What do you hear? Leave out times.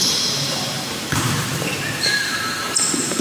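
Futsal play on an indoor court: the ball is kicked and thuds against feet and floor a few times, and sneakers squeak in short high squeals, all echoing in a large hall.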